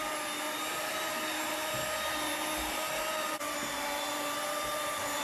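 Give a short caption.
Handheld electric mixer running at a steady speed, a continuous motor whine as its beaters work through thick cake batter in a plastic bowl.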